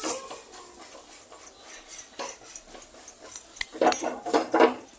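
A dog whimpering, with a quick run of short whining cries about three and a half seconds in.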